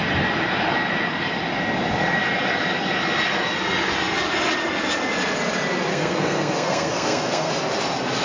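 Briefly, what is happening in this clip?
Airbus A320-214's two CFM56-5 turbofan engines at approach power, flying low overhead on final approach: a high steady engine whine over a rushing jet noise that grows louder as the aircraft nears.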